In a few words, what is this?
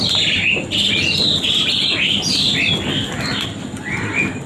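crow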